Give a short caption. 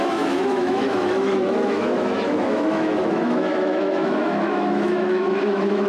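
Several winged sprint cars racing on a small dirt oval, their engines running hard together, with the engine notes rising and falling over one another as the cars lap.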